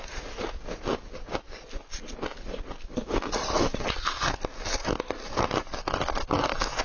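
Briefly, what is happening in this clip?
Close-miked biting and chewing of freezer frost chunks: a dense, continuous run of crunches. Mixed in is the scrape and crumble of the gloved hand digging more frost out of the freezer.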